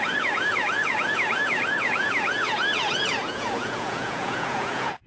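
Police car sirens in a fast yelp, rising and falling about three times a second, with more than one siren overlapping at different pitches. They cut off suddenly about five seconds in.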